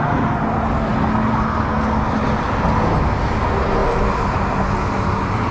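Steady rumble of road traffic on the bridge, with a faint engine hum through the first half.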